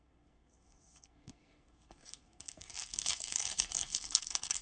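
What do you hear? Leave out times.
A baseball card pack's wrapper being torn open and crinkled.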